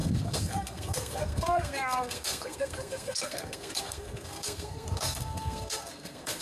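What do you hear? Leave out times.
Armoured combat: weapons striking steel plate armour and shields, a scattered series of sharp metallic clangs and knocks throughout.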